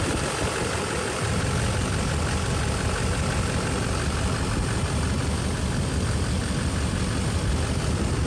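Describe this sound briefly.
Duramax LBZ 6.6 L V8 turbodiesel idling steadily, heard up close with the hood open.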